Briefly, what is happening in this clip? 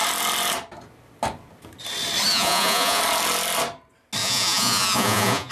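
Cordless power drill driving screws into wood to fasten pipe straps, running in four bursts with short pauses between them; the motor's whine rises and falls in pitch as the trigger is worked and each screw seats.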